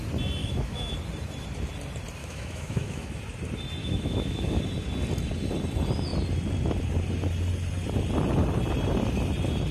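Busy street traffic, with motorcycles and other motor vehicles passing close by. A low engine drone builds in the second half and is loudest near the end.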